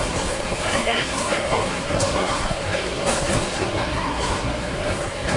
North Capitol Street, Washington, DC, USA - Union Station Metro
Down in the metro station at Union Station.
Thursday afternoon.